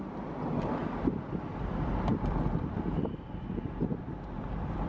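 Wind buffeting the microphone over the road noise of a 1995 Jaguar XJS V12 driving along; the engine itself is barely heard.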